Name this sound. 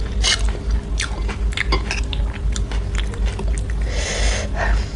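eating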